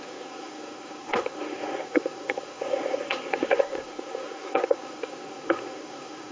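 Irregular sharp clicks and light knocks of hard plastic being handled around the printer's raised lid, about eight in all, the loudest about one and a half seconds in.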